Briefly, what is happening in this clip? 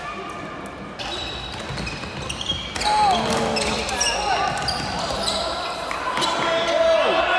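Players shouting calls to each other in a large, echoing sports hall, over footsteps on the hardwood court.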